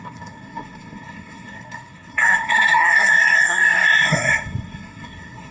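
A rooster crows once: one long call of about two seconds that swoops up at the start, holds steady and drops away at the end.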